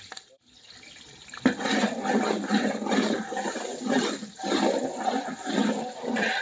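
Sliced red onions sizzling in hot oil in a large aluminium pot as they are stirred with a long ladle. The frying gets much louder a little under one and a half seconds in.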